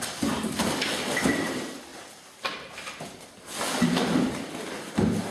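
Dog searching with its nose in a bucket and a plastic bag of bottles: rustling plastic with repeated knocks and clatters as things are pushed about.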